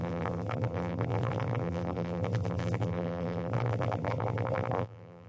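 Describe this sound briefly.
A stir stick clicking and scraping against the sides of a clear plastic cup as microballoon powder is mixed into liquid resin.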